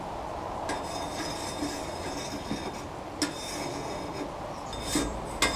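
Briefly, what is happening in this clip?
Sharp chisel scraping hardened old build-up off a steel sawmill band blade: a steady scratchy scrape of steel on steel, broken by a few sharp clicks as the chisel catches on the blade.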